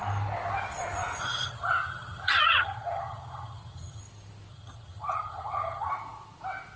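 Pomeranian howling: a loud wavering cry about two and a half seconds in, then a string of short, broken howls near the end.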